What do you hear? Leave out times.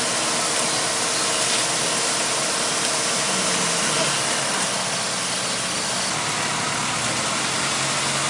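Street ambience at a roadside crash scene.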